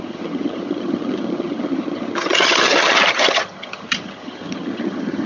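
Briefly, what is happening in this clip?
Campfire being lit with a long lighter held into the kindling.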